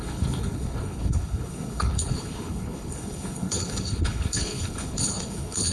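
A fork and chopsticks clicking and scraping against a plate as fried egg is cut up, a run of sharp clicks in the second half, with a couple of dull thumps.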